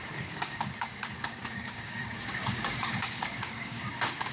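Stadium pyrotechnics going off: many sharp, irregular bangs and crackles, several a second, bunching up about three seconds in. They sit over a steady rushing noise from the flame jets and the crowd.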